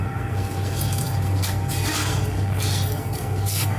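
Half a lemon squeezed by hand over a glass mixing bowl: a few soft squishes of the fruit and juice dripping into the marinade, over a steady low hum.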